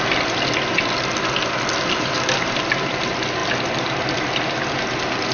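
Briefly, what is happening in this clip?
Pieces of mackerel deep-frying in hot oil in a stainless steel pot: a steady sizzle with scattered small crackles and pops.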